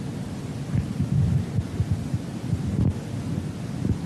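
Soft low thumps and bumps from a handheld microphone being held and shifted in the hand, coming in an irregular cluster from about a second in, the loudest one near three seconds in, over quiet room tone.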